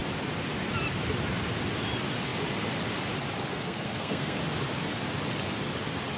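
Steady outdoor background hiss, with a few faint, brief high chirps in the first two seconds.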